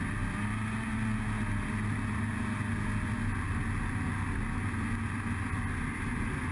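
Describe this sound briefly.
Snowmobile engine running steadily under way, its pitch shifting up and down with the throttle.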